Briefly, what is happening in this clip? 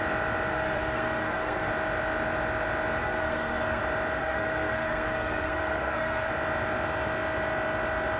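Powered-up Harrison Alpha 460 CNC lathe giving a steady electric whine from its motors and drives.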